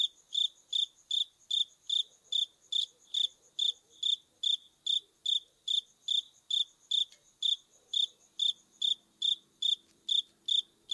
Crickets under the night sky Recorded on a Tascam dr-40 Recorder.
OWI, Insects, Crickets